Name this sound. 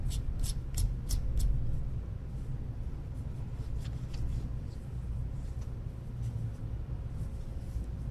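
punch tool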